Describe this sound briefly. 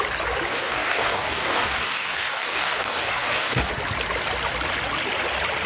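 Water rushing steadily through a breach cut in a beaver dam as the pooled canal drains.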